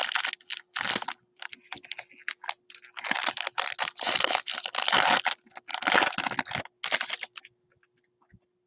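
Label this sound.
card pack wrapper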